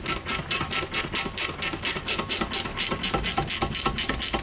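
Ratchet wrench clicking in a fast, even rhythm, about eight clicks a second, as it runs in a brake caliper slide bolt.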